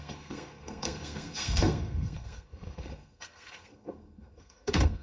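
A building's plastic-framed, glass-paneled entrance door being opened and swinging shut, with two loud knocks: one about two seconds in and a sharper bang near the end, amid rustling of the handheld phone.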